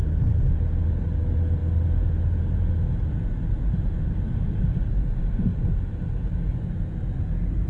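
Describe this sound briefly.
Steady low rumble of road and engine noise heard inside the cabin of a 2016 Chevrolet Cruze driving along, with a faint wavering engine hum. The newly replaced front brake pads and rotors make no grinding, and the car is quiet.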